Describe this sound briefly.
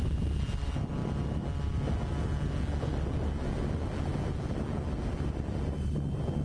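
Multicopter drone's electric motors and propellers running as it lifts off and climbs, heard through its on-board camera: a loud steady hum with a thin high whine whose pitch shifts slightly a few times, and wind rushing over the microphone.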